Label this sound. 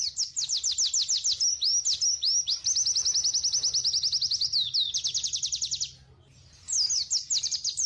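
white-eye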